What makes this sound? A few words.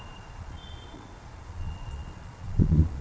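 rumble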